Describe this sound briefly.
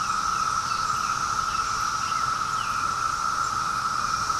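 Chorus of many cicadas singing together: one steady, unbroken drone.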